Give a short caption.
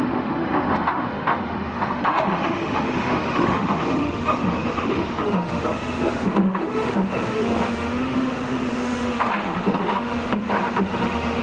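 Hyundai 220-9S crawler excavator's diesel engine running steadily under digging load, its note wavering slightly as the hydraulics work.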